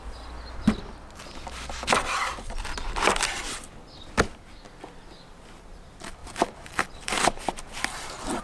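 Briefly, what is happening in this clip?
Meat cleaver chopping a leek on a wooden cutting board.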